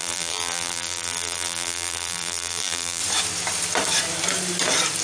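Chopped onion and green capsicum frying gently in oil in a frying pan, with a spatula stirring them and knocking sharply against the pan a few times, mostly in the second half.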